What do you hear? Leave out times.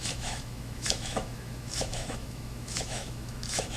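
Knife slicing green onions on a wooden cutting board.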